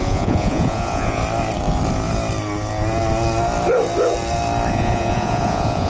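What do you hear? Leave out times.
Small gas engine of a stand-up scooter running, its pitch rising and falling as the scooter moves.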